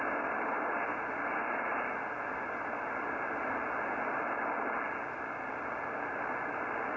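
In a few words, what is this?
radio static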